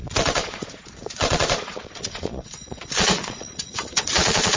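M240B 7.62 mm belt-fed machine gun firing four short bursts of automatic fire, each under a second long, with the last burst the longest.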